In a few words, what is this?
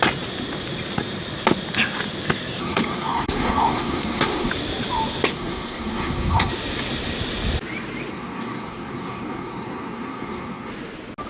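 knocking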